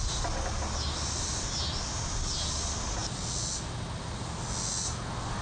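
Insect calling outdoors: a short, high buzzing rasp repeated about every second, over a low steady rumble.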